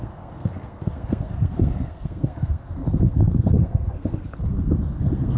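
Horse's hooves thudding on turf at a canter, growing louder as it draws near and loudest about three and a half seconds in.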